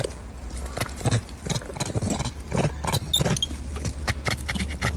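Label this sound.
monkey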